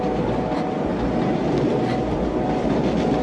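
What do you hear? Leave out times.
A train running on rails: a steady, loud rumble with held metallic tones and scattered clicks of wheel clatter.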